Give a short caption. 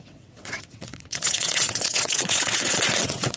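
A Disney Lorcana booster pack's foil wrapper being handled and torn open by hand. It starts with light crinkles.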